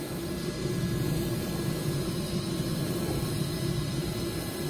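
TIG welding arc from a Tooliom TL-200T high-frequency inverter welder burning steadily on steel, a continuous buzzing hiss.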